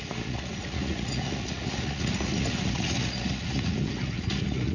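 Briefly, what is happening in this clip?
Hooves of carriage horses clip-clopping on a dirt track, with the rumble of the carts' wheels, growing steadily louder as they come closer.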